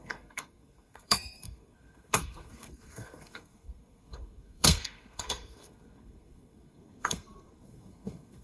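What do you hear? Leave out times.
Scattered sharp knocks and clinks from hand work with stones and tools, five or so spread unevenly.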